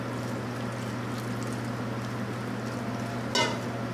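Dressing poured from a stainless steel bowl onto shredded cabbage, over a steady low hum. About three and a half seconds in comes one sharp, ringing clink of metal on metal, the loudest sound here.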